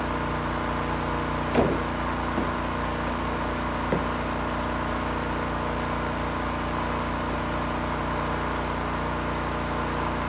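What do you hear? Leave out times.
Engine running steadily at constant speed while driving a log splitter during firewood splitting.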